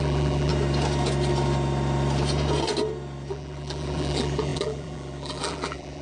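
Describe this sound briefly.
Kubota BX25's three-cylinder diesel engine running steadily while its backhoe digs in rocky ground, with the bucket scraping and knocking against rocks.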